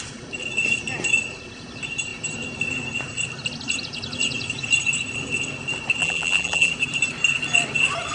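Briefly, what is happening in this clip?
Small bells jingling continuously as a herd of dairy goats walks.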